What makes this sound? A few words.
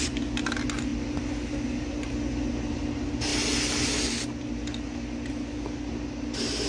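spray paint can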